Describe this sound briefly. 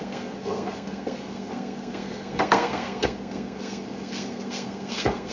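Kitchen handling sounds: a few knocks and clatters of things being set down and moved about on a wooden cutting board and countertop.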